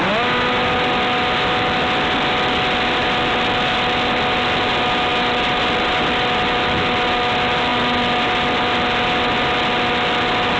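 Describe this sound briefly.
Electric motor and propeller of a Multiplex EasyStar RC plane in flight: a steady whine over heavy wind rush on the microphone.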